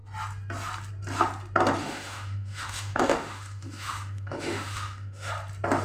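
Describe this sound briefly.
A spatula stirring and scraping dry chana dal, urad dal and flattened rice (poha) around a nonstick frying pan while they dry-roast.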